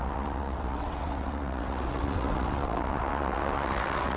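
Steady noise of passing road traffic, a continuous haze of tyre and engine sound with a deep low rumble.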